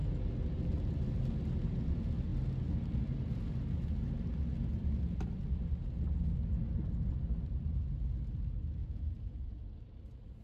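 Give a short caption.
Car cabin noise while driving on a wet road.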